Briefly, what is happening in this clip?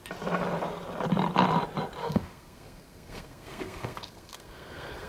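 Light clicks and taps of a steel cover plate with valve springs being fitted onto the fuel filter housing of a Caterpillar D315 diesel and seated over its studs.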